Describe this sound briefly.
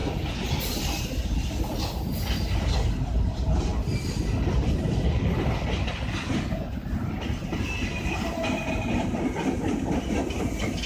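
Loaded coal hopper cars of a slow-moving freight train rolling past close by: a steady heavy rumble of wheels on rail.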